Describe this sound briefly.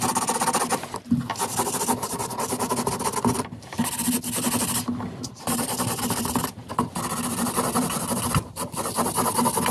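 Felt-tip markers scratching on paper.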